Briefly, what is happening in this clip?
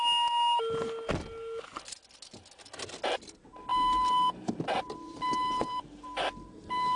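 Minitor V fire pager sounding two-tone sequential dispatch tones: pairs of long steady tones at different pitches, one high and one low.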